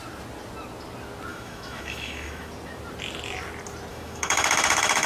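Male red-bellied woodpecker drumming: a single fast, even roll of about fifteen strikes lasting under a second, a little before the end. This is the territorial drumming that males use to stake out a territory.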